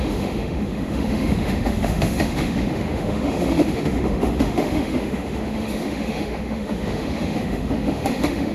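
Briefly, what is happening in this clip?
BNSF covered hopper freight cars rolling past at close range: a steady rumble of steel wheels on rail with a regular clickety-clack.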